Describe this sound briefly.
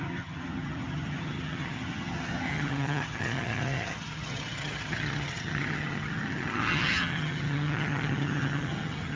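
Enduro dirt bikes racing along a dirt track, their engines revving up and down as the riders approach and pass, with several louder swells.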